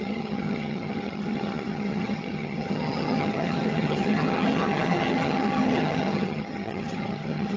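Jet engine noise heard inside the cabin of a taxiing Boeing 737-800, a steady hum with one steady tone, swelling louder about three and a half to five and a half seconds in and then falling back.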